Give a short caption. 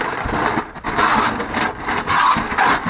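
Masking paper crinkling and rustling in irregular bursts as it is pulled from a hand-held masking tape-and-paper dispenser and wrapped around a ceiling light fixture, with a couple of short sharp sounds along the way.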